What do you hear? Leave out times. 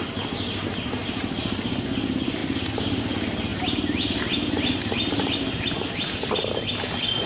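Outdoor ambience.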